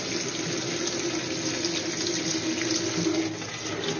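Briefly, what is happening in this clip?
LG Twin Wash Mini washer filling, water pouring into the drum onto the clothes with a steady rush that starts suddenly.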